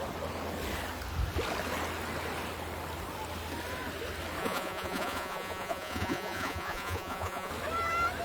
Soundscapes > Nature
The Sea at Beresford part II
A walk along the shore line at low tide. People are wading in the water, children are laughing and very little wind.
beach, breaking-waves, coast, field-recording, lapping, ocean, sea, seaside, shore, surf, water, waves